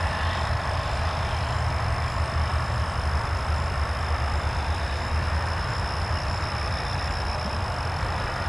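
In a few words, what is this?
mechanical drone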